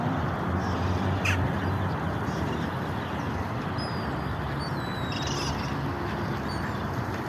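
Ducks quacking and other birds calling faintly over a steady outdoor background noise. A brief sharp click comes just under one and a half seconds in.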